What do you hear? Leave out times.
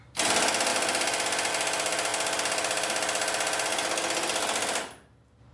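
Pneumatic impact wrench hammering on a stubborn front-suspension bolt in two long bursts.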